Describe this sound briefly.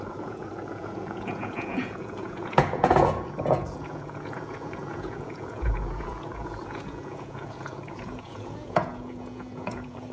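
Soup bubbling in a saucepan while a wooden spoon stirs in fresh spinach, with a few sharp knocks of the spoon against the pan.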